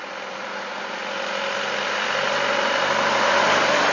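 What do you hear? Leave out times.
A road vehicle approaching and passing close by.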